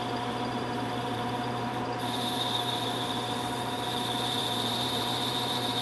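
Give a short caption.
Hendey metal lathe running with a steady hum while a small boring bar cuts inside the hole of an aluminium cap blank.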